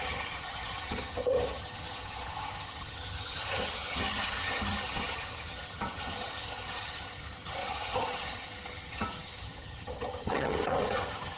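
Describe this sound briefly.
Whole masala-marinated chicken frying in ghee in a wide metal pan, a steady sizzle. A wooden spatula and metal tongs scrape and knock against the pan as the chicken is turned.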